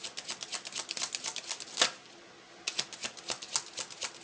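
A deck of cards being shuffled in the hands: a rapid run of crisp card clicks and slaps, with one louder snap about two seconds in and a short pause before the shuffling starts again.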